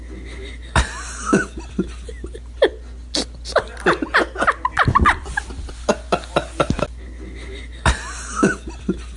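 A person making short mouth clicks and brief vocal noises, scattered throughout and coming quickly one after another in the middle. About a second before the end, a loud low hum starts suddenly.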